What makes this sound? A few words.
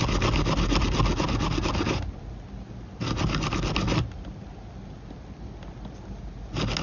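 toothbrush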